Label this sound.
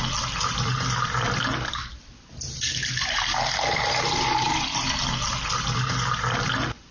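water pouring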